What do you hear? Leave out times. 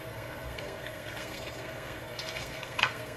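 Wooden spatula scraping and tapping flaked smoked fish off a metal tray into hot oil in a pan, over the steady hum of an induction cooktop.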